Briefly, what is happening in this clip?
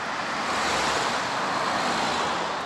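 A car passing on the road alongside.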